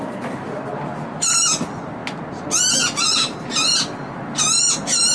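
A trapped bird giving short, loud, harsh distress calls: six in all, the first about a second in, then the rest in quick pairs.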